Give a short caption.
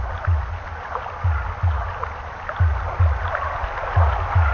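Water trickling and bubbling.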